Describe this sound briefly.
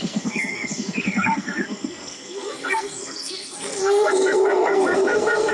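Underwater sound: a dense chorus of dolphin whistles gliding up and down.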